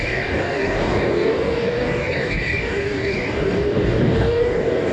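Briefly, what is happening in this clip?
Racing go-kart's motor heard from the driver's seat during hot laps, whining up in pitch on each straight and dropping back into the corners, several times over, over steady rumbling road and tyre noise.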